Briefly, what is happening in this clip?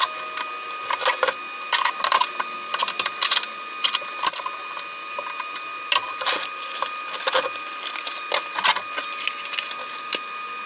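Metal clicking and clattering as a nut and tools are handled on a steel welding bench beside a car's front subframe.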